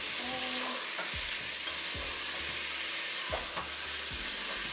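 Cubed lamb and bones sizzling as they brown in oil in a pot, releasing their juices. A spatula stirs through them, scraping and knocking against the pot several times.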